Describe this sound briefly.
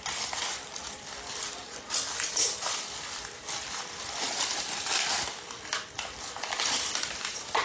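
Black plastic mailer bag crinkling and rustling as it is cut open with scissors and handled, in irregular crackles.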